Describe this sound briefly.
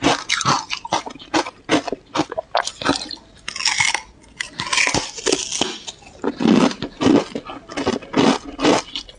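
Ice coated in matcha powder bitten and chewed close to a clip-on microphone: dense, rapid crunching and crackling.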